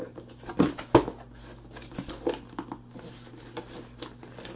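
Small cardboard mailer box handled and pried open by hand: scattered scrapes and clicks of cardboard flaps, with two louder knocks about a second in.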